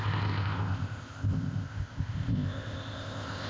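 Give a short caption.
Scania V8 diesel trucks driving past one after another, their engines pulling steadily.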